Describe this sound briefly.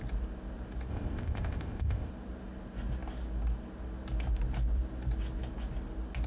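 Keys being pressed on a computer keyboard: scattered clusters of quick clicks over a faint steady low hum.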